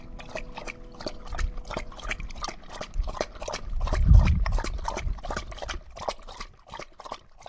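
A dog splashing in shallow water, making quick, irregular splashes and drips. A low thump comes about halfway through.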